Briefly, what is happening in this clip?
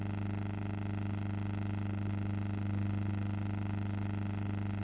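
Steady droning hum with many even overtones, no speech.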